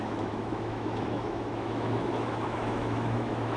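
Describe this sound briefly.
Outboard motor on a small skiff running at planing speed, a steady drone over splashing water, surf and wind on the microphone.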